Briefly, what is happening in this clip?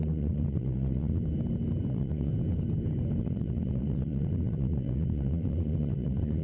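Steady, loud cabin noise of a jet airliner in flight: engine drone and rushing air heard from a window seat, with a constant hum.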